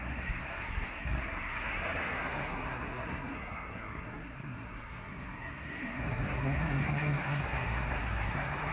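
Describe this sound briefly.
Street traffic: motor vehicles running past, their noise steady throughout.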